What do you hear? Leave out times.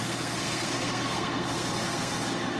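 Detroit Diesel Series 60 12.7-litre inline-six diesel engine idling steadily.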